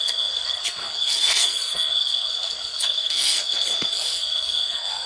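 Steady high-pitched chirring of night insects, with a sharp crunch about a second in, a short rustling burst just after, and another crunch about four seconds in as a man bites and tears into roasted rat meat.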